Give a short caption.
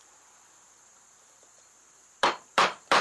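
Turned wooden mallet striking the handle of a carving gouge, driving it into yellow cedar to make vertical cuts.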